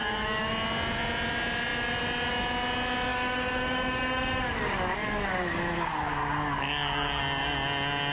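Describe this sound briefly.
Two-stroke TAG racing kart engine heard from on board at racing speed.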